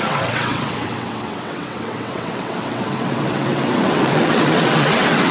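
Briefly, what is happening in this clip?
Cars passing along the street.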